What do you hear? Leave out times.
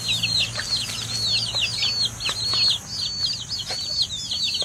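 A brood of baby chicks peeping without pause.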